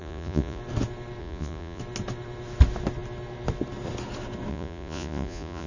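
Hands and a small tool picking and cutting at packing tape on a cardboard box: irregular clicks, scratches and taps on the cardboard, with one heavier thump about two and a half seconds in.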